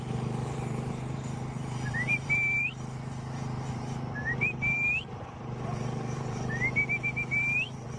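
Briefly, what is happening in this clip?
A man whistling repeatedly to call the shelter dogs.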